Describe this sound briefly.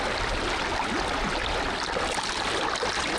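Shallow river running fast over stones, a steady rushing and gurgling, with small splashes as tomatoes are rinsed by hand in the current. A few dull low thumps stand out.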